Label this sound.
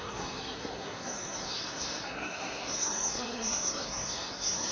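bird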